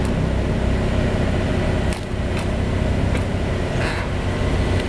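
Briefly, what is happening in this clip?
Truck-mounted drum wood chipper running steadily under heavy engine power while a tree trunk is fed into it, with a few sharp cracks of the wood being chipped.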